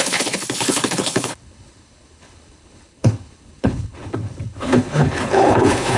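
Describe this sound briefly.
A cloth rubbed back and forth over a wooden cabinet top, wiping on wood stain, in several separate stretches.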